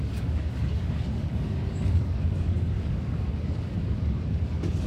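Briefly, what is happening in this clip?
Norfolk Southern freight train's tank cars and boxcars rolling past on the rails: a steady low rumble of steel wheels on track.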